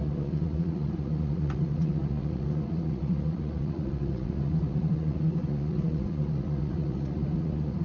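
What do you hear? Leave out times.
Airbus A320 cabin noise while taxiing, heard from a window seat over the wing: the jet engines at low taxi power and the cabin air system make a steady drone with a constant low hum.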